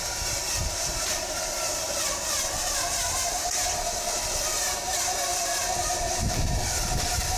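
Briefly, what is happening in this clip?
Electric motors and gear drives of radio-controlled construction models whining steadily.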